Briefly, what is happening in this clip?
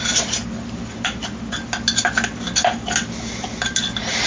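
Thin metal pick scraping and clicking irregularly against the inside of an old oil-furnace filter canister as the clogged, disintegrated felt filter element is prised out in chunks.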